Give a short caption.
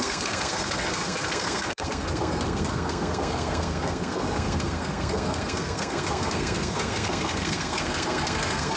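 Six-cylinder Baudouin slow-running marine diesel engine running steadily, with a continuous knocking beat.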